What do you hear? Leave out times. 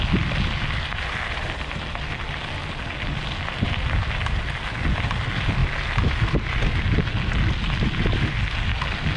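Wind buffeting the microphone: a heavy, uneven low rumble over a steady rushing hiss.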